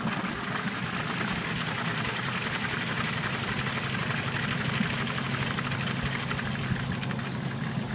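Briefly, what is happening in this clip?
Danby DWM17WDB portable top-load washer in its spin cycle: the motor runs steadily with a low hum while water rushes off the spinning tub.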